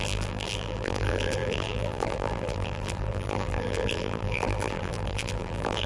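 Tennis rally: racket strokes on the ball trading back and forth. The nearer player's shots are loud and sharp, about one every two and a half seconds, and the far player's shots fall fainter in between, over a murmur of voices.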